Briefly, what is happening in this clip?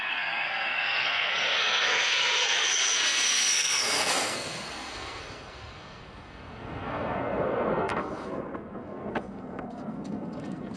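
F-16 fighter jet flying low overhead on approach, its engine noise building with a high whistle.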